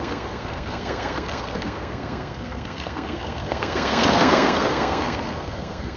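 Sea waves washing onto a sandy beach: a steady wash of surf that swells to its loudest about four seconds in and then falls back.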